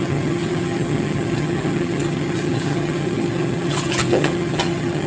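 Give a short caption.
Steady kitchen hum with a constant low tone, with a few sharp clicks scattered through it.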